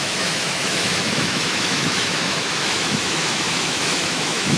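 Steady rushing noise of wind and water on the open deck of a moving river cruise ship, with wind buffeting the microphone and a brief low rumble near the end.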